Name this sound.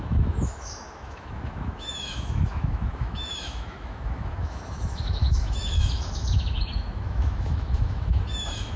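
bird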